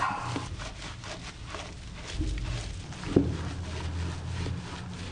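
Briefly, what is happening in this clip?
Sudden knocks and bumps during a cat's bath in a plastic tub, over a steady low hum.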